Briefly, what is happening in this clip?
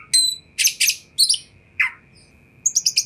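Oriental magpie-robin singing: a rapid, varied string of slurred whistles, sharp chirps and buzzy rattling trills.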